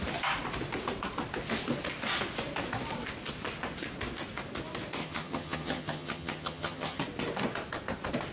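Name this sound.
hand slaps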